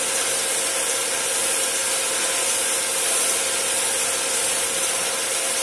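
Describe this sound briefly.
Compressed-air gravity-feed spray gun hissing as paint is sprayed onto a car's side panel, over a steady mechanical hum.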